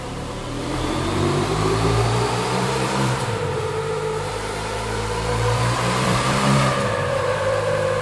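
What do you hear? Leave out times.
KTM 790 Adventure R's parallel-twin engine running through its stock exhaust.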